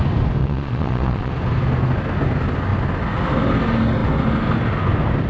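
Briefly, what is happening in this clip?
Motor scooter riding along the road: engine and road noise under heavy wind buffeting on the microphone.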